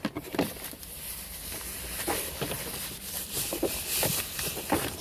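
Paper and plastic packaging rustling and crinkling as a hair-clipper box is unpacked by hand, with a few sharper handling knocks.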